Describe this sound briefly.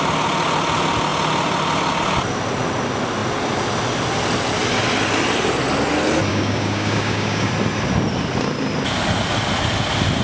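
Outdoor roadway sound of running vehicle engines and traffic noise, its character shifting abruptly several times.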